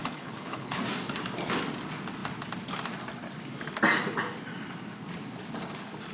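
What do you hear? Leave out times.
Lecture-hall room noise while students work on a question: scattered small clicks and knocks from desks and handling, under quiet student chatter.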